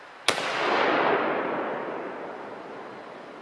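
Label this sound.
rifle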